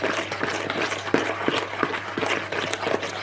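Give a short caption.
Electric hand mixer running steadily, its beaters churning a wet batter of creamed butter, sugar, egg and milk in a bowl, with two brief dips in level.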